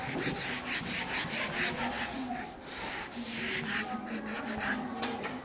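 Dry-erase marker stroking across a whiteboard as a diagram is drawn: a quick, uneven string of short scraping strokes.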